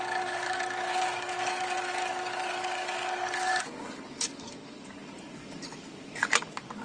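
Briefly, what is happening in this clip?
Scattered clicks and knocks of wooden parts being handled on a workbench.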